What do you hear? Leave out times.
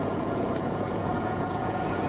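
Engine of an off-road passenger vehicle running steadily while driving, a constant drone over road and rattle noise, heard from aboard.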